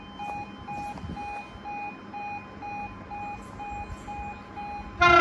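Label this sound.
train horn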